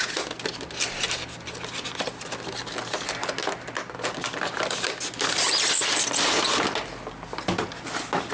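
Cardboard window box and clear plastic packaging tray being handled: scattered clicks and taps, with a longer scraping rustle about five and a half seconds in as the plastic tray slides out of the box.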